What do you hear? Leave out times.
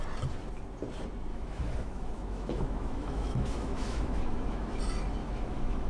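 Scattered light knocks and taps of a wooden rolling pin and a steel cleaver on a wooden chopping board as layered dough is rolled out and its edges trimmed.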